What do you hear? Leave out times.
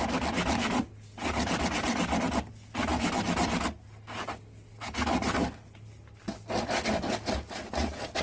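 A wood rasp worked by hand across a board in repeated strokes.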